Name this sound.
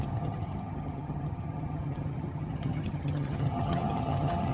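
bus engine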